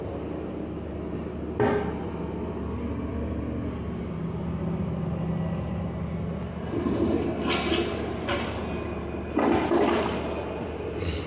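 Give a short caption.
Toilet flushed with the push button on its cistern lid.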